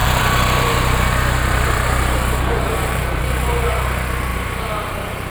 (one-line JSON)
{"title": "Jinan Rd., Zhongzheng Dist. - Student activism", "date": "2014-03-23 20:41:00", "description": "Walking through the site in protest, People and students occupied the Legislature Yuan", "latitude": "25.04", "longitude": "121.52", "altitude": "18", "timezone": "Asia/Taipei"}